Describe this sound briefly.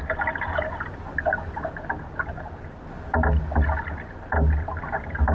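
Choppy lake water sloshing and splashing against the hull of a small wooden rowboat under way, with wind rumbling on the microphone.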